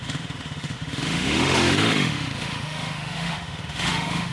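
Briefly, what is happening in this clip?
Honda RTL trials bike's four-stroke single-cylinder engine blipped in short, sharp revs as it picks its way over rocks, rising and falling several times.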